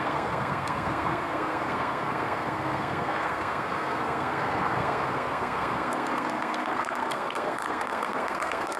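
Steady outdoor background noise, then scattered hand clapping from spectators starting about two-thirds of the way in and building.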